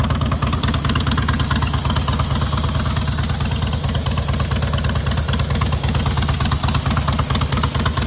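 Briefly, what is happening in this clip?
2006 Harley-Davidson Softail Deluxe's air-cooled 96 cubic inch V-twin running through a Vance & Hines exhaust, freshly started.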